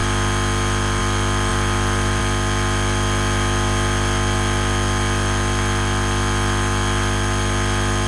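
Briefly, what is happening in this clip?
A steady, unchanging hum with hiss, made up of many fixed tones and fullest in the deep range.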